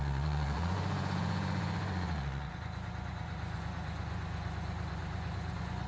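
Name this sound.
diesel bus engine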